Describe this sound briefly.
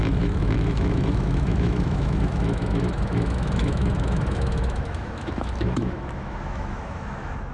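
Riding noise of a Specialized Roubaix SL2 road bike heard from a handlebar camera: a steady low rumble of wind and tyres rolling over rough asphalt that quietens as the bike slows to a stop.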